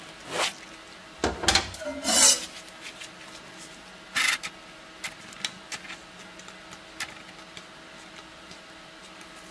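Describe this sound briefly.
Steel K98 bayonet and its metal scabbard being handled and sheathed on a concrete floor: scattered metal clicks, knocks and scrapes.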